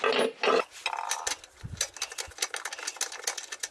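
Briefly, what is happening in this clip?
Quick metallic clicks and rattles of a wrench and plug socket as a spark plug is unscrewed from a 123 cc lawn mower engine.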